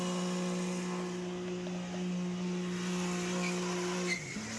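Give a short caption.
BMW M4 Competition (G82) doing a burnout.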